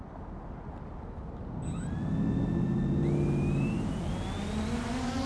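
Team Black Sheep Discovery quadcopter's brushless motors spinning up for take-off. About two seconds in they start with a low hum and a rising whine, growing louder as the craft lifts off near the end.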